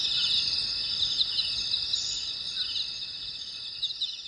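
Crickets chirping in a steady, high-pitched trill that fades out gradually toward the end.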